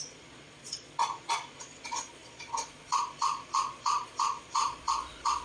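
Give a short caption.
Paintbrush dabbing poster paint onto a leaf laid on paper.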